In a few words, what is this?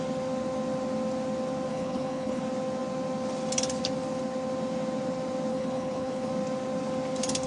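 ratchet wrench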